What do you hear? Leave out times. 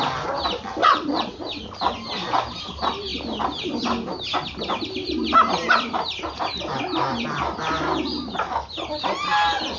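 A flock of chickens clucking while pecking rapidly at feed in a tyre trough, with many quick clicks.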